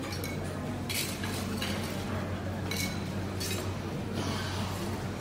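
Room tone of a lounge buffet: a steady low hum with scattered clinks of dishes and cutlery, a few of them ringing briefly.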